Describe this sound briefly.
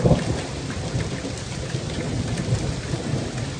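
Thunderstorm.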